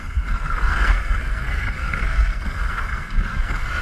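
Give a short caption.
Skis hissing and scraping steadily over packed, groomed snow on a downhill run, with wind rumbling on the action camera's microphone.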